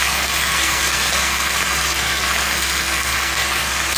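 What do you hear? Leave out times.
Marinated mutton pieces sizzling as they shallow-fry in ghee and oil in a non-stick wok, with a few light taps of the spatula as the pieces are turned.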